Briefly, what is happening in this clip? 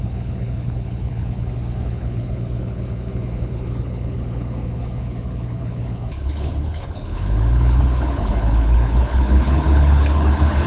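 Heavy diesel truck engine idling steadily.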